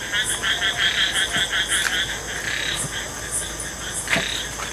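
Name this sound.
frogs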